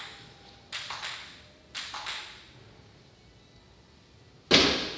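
Table tennis ball ticking, first in light pairs of bounces about a second apart. A much louder sharp crack comes near the end, followed by quicker ticks as play begins.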